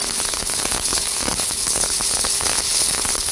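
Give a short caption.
Stick-welding (SMAW) arc of a 1/8-inch 7018 electrode at about 135 amps laying a weaving fill pass on half-inch steel plate.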